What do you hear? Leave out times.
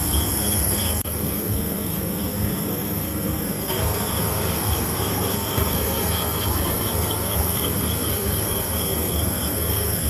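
Insects chirping in a quick, steady repeating pulse over a low rumble.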